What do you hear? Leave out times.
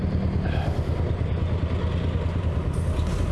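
Loud, steady low rumble of motorcycle engines and passing road traffic.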